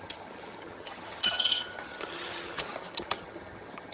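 Light clicks and one short metallic clink with a brief ringing note about one and a half seconds in, followed by a few faint ticks: small parts and tools being handled and set down during camcorder disassembly.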